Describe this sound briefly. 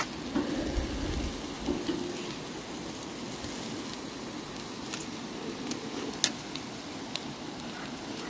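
Steaks sizzling faintly on the grate of a charcoal grill, with scattered crackles and pops.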